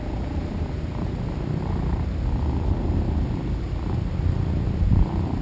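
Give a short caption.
British Shorthair cat purring steadily and close up while its belly is rubbed.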